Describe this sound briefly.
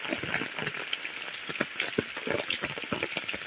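Heavy rain falling steadily on clay-tile roofs and a wet concrete lane, with frequent sharp splats of large drops landing close by.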